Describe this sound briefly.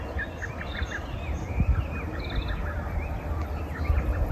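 Small birds chirping with quick calls and a couple of short trills, over a low steady background rumble with a few soft thumps.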